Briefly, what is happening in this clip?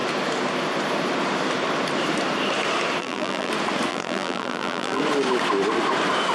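Steady outdoor background noise with a faint murmur of distant voices.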